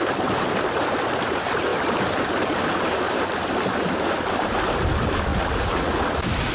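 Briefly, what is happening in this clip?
Floodwater flowing across a flooded street, a steady rushing hiss.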